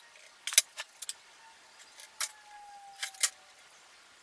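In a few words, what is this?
hand tools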